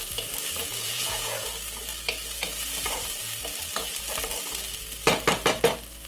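Chopped garlic and sliced white onion sizzling in oil in a nonstick pot, stirred with a wooden spoon. Near the end comes a quick run of sharp knocks as the spoon hits the pot.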